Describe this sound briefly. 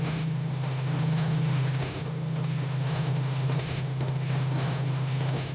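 Automatic circuit-breaker assembly machine running.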